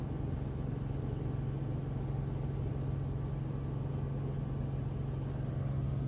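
Helicopter engine and rotor heard from inside the cabin: a steady drone with a strong low hum, a little louder near the end.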